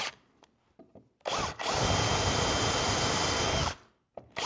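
Cordless drill spinning a countersink bit to chamfer a hole in the edge of plywood, in three separate runs: a short one ending just after the start, a longer one of about two and a half seconds, and another starting near the end. Each run begins with a quick spin-up.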